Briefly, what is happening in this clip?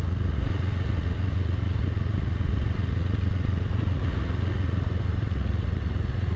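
Honda Rebel 500's parallel-twin engine running steadily at a low, even pitch.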